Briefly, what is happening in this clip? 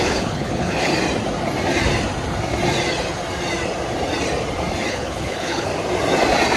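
Intermodal freight train of double-stack well cars passing at close range.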